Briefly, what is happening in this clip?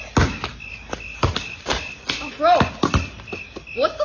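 A basketball bouncing on a concrete driveway.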